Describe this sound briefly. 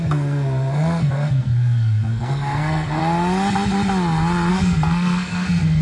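Small home-built tractor's engine being driven hard, revving up and down over and over.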